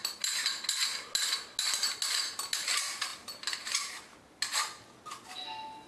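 Metal parts of a hand-held sev press clicking and scraping against each other as the cylinder is handled and twisted, in a quick run of sharp clicks that pauses briefly about four seconds in, then a few more.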